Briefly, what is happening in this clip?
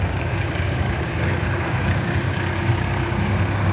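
Sonalika DI 50 tractor's diesel engine running steadily while hauling a trailer loaded with river sand, growing gradually louder as it comes closer.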